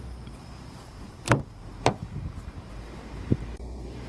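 Front door of a 2023 Kia Sorento being opened by its handle: a sharp latch click about one and a half seconds in, a second click about half a second later, and a smaller knock near the end.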